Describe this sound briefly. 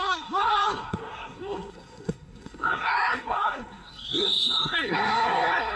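Footballers shouting and calling out across a training pitch.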